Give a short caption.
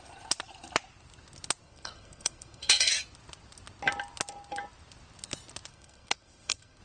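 Camp cooking: metal cookware and utensils clinking and knocking now and then.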